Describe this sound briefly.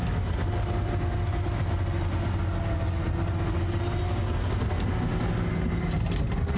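Heavy concrete truck's diesel engine running while descending a steep dirt road, heard from inside the cab.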